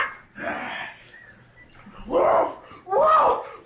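A man yelling loudly: a string of wordless shouts, the later ones close together with pitch that swoops up and down.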